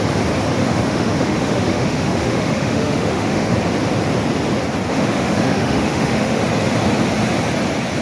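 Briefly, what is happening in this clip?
Fast floodwater of a swollen mountain river rushing over rocks, a steady, unbroken rushing noise.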